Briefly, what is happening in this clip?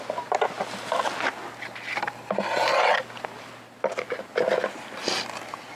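Handling sounds.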